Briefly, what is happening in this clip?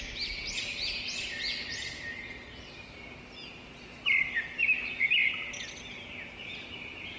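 Small birds chirping and twittering in repeated bursts of short high calls, over a faint steady hum.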